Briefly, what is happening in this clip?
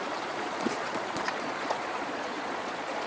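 Small stream (burn) running: a steady rush of water.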